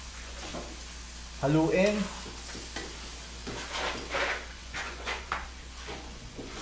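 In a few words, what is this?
stirring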